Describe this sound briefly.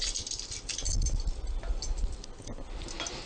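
Lemon juicing with a hand-held metal lemon squeezer over a glass measuring cup: scattered light clinks of metal and glass.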